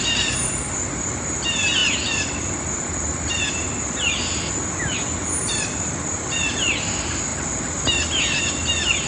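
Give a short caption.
Insects trilling steadily at a high pitch while birds give short, falling chirps again and again, over a faint low rumble.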